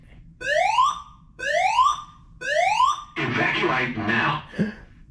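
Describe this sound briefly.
A building emergency warning system over the hotel's public-address speaker.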